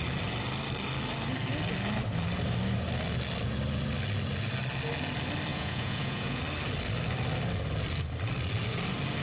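Several full-size demolition derby car engines running at once, revving up and dropping back unevenly as the cars push against each other.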